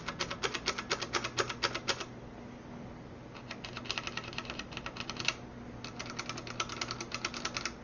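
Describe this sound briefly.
Low-profile mechanical keyboard switches (Gateron low-profile and Keychron optical switches in linear, tactile and clicky types) being pressed rapidly on a switch tester, one switch type after another.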